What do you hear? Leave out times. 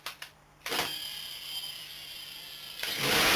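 Welling universal AC brushed commutator motor from an LG front-load washer spinning up to a high whine on full mains power.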